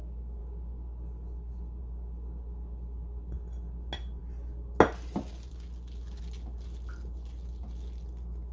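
A sharp clink about five seconds in and a smaller one just after, from the seed plate and plant pot being handled, followed by faint scraping and rustling; a steady low hum runs underneath.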